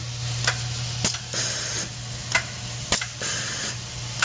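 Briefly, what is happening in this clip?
Automatic screw dispenser running.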